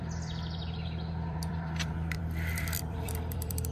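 Fishing reel being cranked steadily, its gears whirring and ticking, as line fouled with weeds is reeled in. Short, fast, falling bird trills sound twice.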